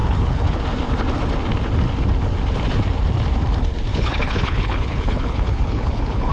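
Wind rushing over the microphone while riding a bicycle: a steady low rumble. A brief high chirp sounds near the end.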